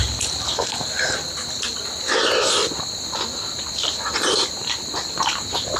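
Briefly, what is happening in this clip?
Two people eating rice and dal with their hands from steel plates.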